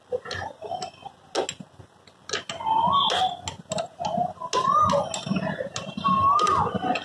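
Sharp metal clicks and taps of spring and gear-selector parts being handled and fitted into an old Royal Enfield Bullet's gearbox. From about three seconds in, a short rising-and-falling whistle recurs every couple of seconds over a low rumble.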